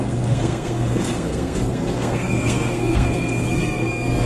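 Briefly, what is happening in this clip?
Kitchen oven door being opened and a metal baking sheet pulled out off the oven rack.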